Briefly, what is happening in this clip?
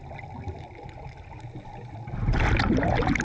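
A diver's scuba regulator heard underwater.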